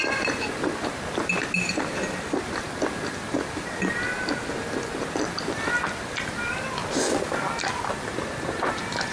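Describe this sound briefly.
Close-miked wet chewing and lip smacks of a mouthful of squid ink pasta, with many small irregular clicks and a few louder sharp smacks.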